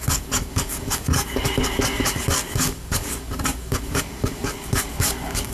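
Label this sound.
painting strokes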